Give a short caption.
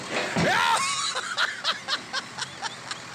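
A person laughing hard in quick ha-ha pulses.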